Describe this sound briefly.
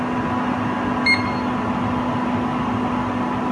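Zeiss Contura coordinate measuring machine running with a steady electrical hum.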